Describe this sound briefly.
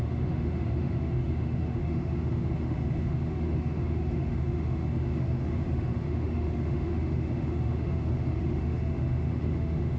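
Cabin noise inside a Boeing 737-800 in flight: its CFM56-7B turbofan engines and the airflow make a steady low roar, with faint steady whining tones above it.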